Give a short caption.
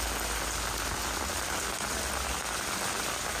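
Steady rain falling, a dense patter of drops, with a low rumble underneath.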